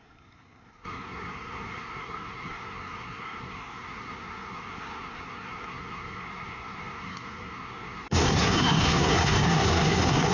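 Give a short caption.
Airbus NH90 twin-turbine military helicopter running, with a steady low rotor drone and a thin high turbine whine.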